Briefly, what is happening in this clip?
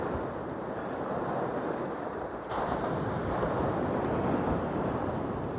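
Sea waves washing onto the beach with wind buffeting the microphone.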